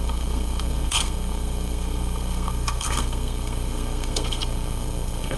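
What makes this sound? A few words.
drone arm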